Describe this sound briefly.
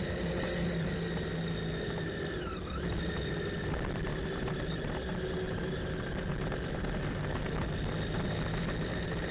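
Motorcycle engine running while riding at a steady pace, its pitch drifting slightly up and down over a heavy low rumble.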